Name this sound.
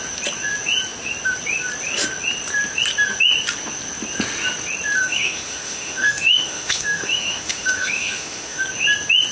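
frogs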